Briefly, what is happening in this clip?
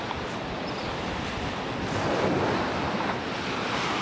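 Ocean surf washing onto a beach: a continuous rush of noise that swells several times as waves come in, with some wind on the microphone.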